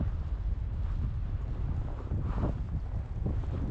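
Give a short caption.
Wind buffeting the camera's microphone in a snowstorm, a steady heavy rumble, with scattered knocks and brief swishes over it.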